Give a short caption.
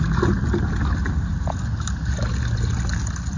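Water sloshing and trickling in a plastic mop bucket as a hand dips and wrings out a cloth, with small irregular splashes and drips.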